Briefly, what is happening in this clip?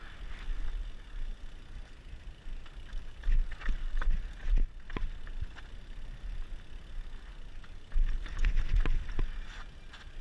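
Mountain bike riding down a dirt singletrack: a steady low rumble of wind on the microphone and tyres on dirt.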